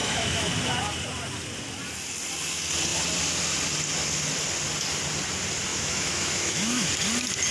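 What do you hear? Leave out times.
Steady street traffic noise under indistinct background voices, with a few light clicks.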